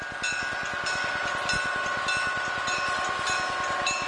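Southern Pacific GE U25B diesel locomotive running past, its engine pulsing rapidly, while its bell rings steadily with a strike a little under twice a second.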